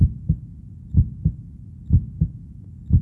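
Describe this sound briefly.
Heartbeat.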